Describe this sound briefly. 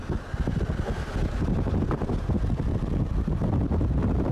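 Strong wind buffeting the microphone outdoors: a loud, gusty low rumble that rises and falls.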